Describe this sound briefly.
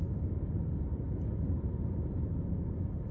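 A car driving along a road: a steady low rumble of tyres and engine, with a few faint ticks.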